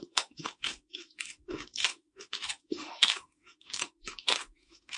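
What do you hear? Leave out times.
A person biting into and chewing a cream-filled croissant, the flaky pastry crunching: four loud crunchy bites spread through the clip, with chewing and small crackles between them.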